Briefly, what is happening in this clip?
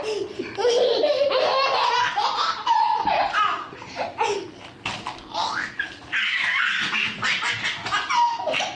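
A toddler laughing hard in repeated bursts of belly laughter.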